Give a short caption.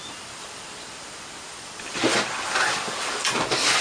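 A man sitting down heavily in a desk chair.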